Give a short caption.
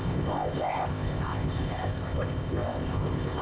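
Steady road-traffic noise, a continuous low rumble, with conversational speech over it.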